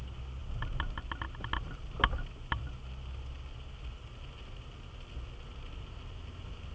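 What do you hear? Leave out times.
Steady low rumble of a car's engine and tyres on a wet road, heard inside the cabin.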